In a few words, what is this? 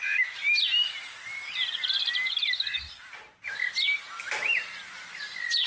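birds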